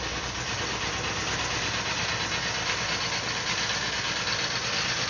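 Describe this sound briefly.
Turbocharged 35 hp diesel engine of a custom-built công nông farm truck, running steadily and loudly.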